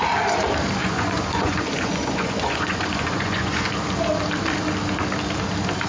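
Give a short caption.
Melted butter simmering in a pan as it clarifies into ghee, bubbling and crackling softly as the milk solids foam and the water cooks off.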